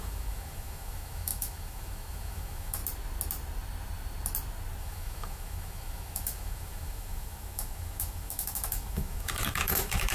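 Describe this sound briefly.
Typing on a computer keyboard: a few scattered single clicks.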